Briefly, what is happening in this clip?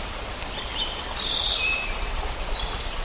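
Small birds chirping and calling, with short high notes and quick pitch glides scattered throughout, over a steady faint hiss.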